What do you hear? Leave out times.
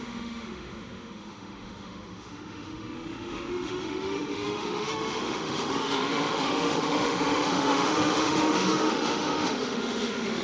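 A pack of open-wheel modified race cars running at racing speed around a short oval, their engine note swelling and fading with each lap.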